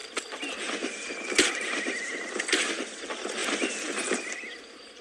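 Horses whinnying twice, each a wavering call about a second long, with several sharp blows of a fight in between; the loudest blows come about one and two and a half seconds in.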